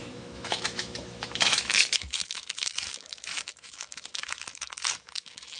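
Wrapper of an Upper Deck Series 2 baseball card pack crinkling and tearing as it is ripped open by hand. A dense run of irregular crackles starts about half a second in.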